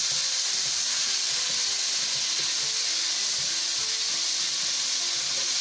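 Chicken wings deep-frying in hot oil in a wok on their second fry: a steady sizzle.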